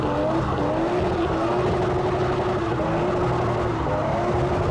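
A car doing a burnout: the engine is held at steady high revs over a loud rush of spinning-tyre squeal.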